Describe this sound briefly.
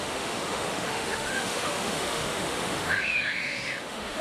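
Sea surf breaking and washing up a sandy beach: a steady rush of waves.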